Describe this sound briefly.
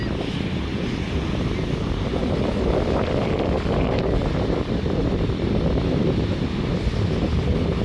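Wind buffeting the microphone over surf breaking on the beach, a steady rumbling wash.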